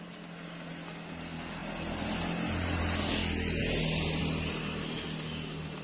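A motorcycle approaching and passing close by: its engine and tyre noise grow steadily louder, peak about three and a half seconds in, then fade away.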